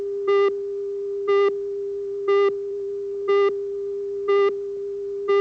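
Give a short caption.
Countdown leader's test tone.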